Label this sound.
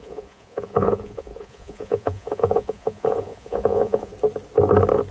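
underwater clicks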